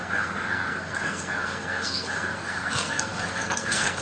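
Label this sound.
dog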